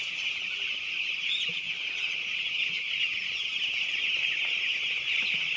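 Hundreds of six-day-old broiler chicks peeping all at once in a steady, dense, high-pitched chorus.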